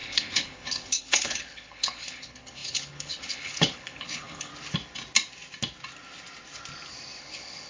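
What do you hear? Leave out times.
Steel lathe parts (gears, pins and shafts) clinking and tapping against the cast-iron Boxford lathe apron housing as they are fitted by hand, in irregular sharp metallic clicks.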